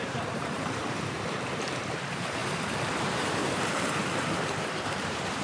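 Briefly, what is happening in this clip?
Steady wash of sea water and wind, an even rushing noise with wind buffeting the microphone.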